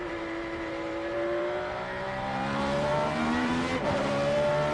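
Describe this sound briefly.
Ferrari 333SP's 4.0-litre naturally aspirated V12, heard from on board at racing speed. The pitch climbs as the car accelerates and drops sharply at each gear change, several times over.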